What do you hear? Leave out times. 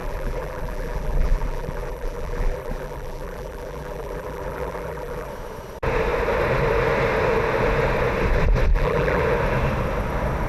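Wind buffeting a bicycle-mounted camera's microphone while riding, with tyres rumbling over rough pavement and a few low jolts from bumps.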